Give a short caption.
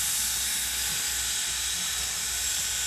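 A Norfolk and Western No. 475 4-8-0 steam locomotive working slowly.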